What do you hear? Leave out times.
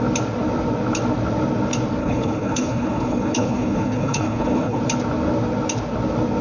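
Stationary exercise bike being pedalled at a steady pace.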